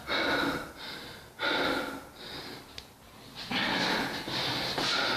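A woman breathing hard, with heavy panting breaths in and out about once a second, out of breath from climbing many flights of stairs.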